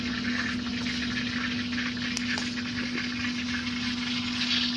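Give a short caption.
A steady mechanical hum of one constant pitch, with a hiss over it and light rustling of black nightshade leaves being picked by hand.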